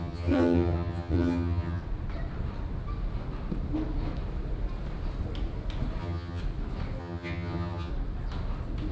Shulin Station, New Taipei City - Escalators
Old escalator noise, Sony PCM D50 + Soundman OKM II